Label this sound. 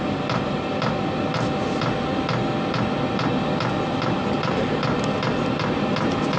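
fuel pump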